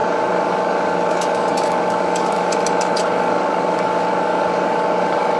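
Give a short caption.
Chinon SP-300 Super 8 sound projector switched on at its control knob and running: a steady mechanical whirr of motor, cooling fan and film transport with a constant hum.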